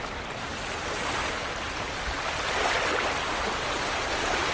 后沃海濱公園, Beigan Township - Waves and tides
Sound of the waves, Small beach, Tide
Zoom H6 +Rode NT4